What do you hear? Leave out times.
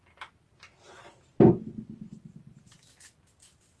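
Paper strips rustling and crinkling as they are handled and shaped.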